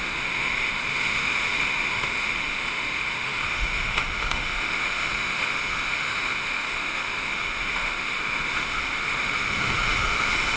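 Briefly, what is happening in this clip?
River rapid whitewater rushing past a sweep boat.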